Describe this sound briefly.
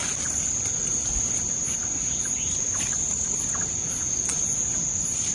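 Night insects calling: a steady high-pitched trill that never breaks.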